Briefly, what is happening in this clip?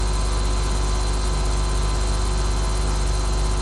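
Steady electrical mains hum with an even hiss and a few constant high tones, unchanging throughout.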